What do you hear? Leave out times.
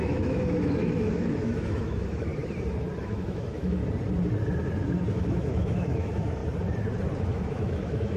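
A steady low rumble with a few faint sliding tones higher up.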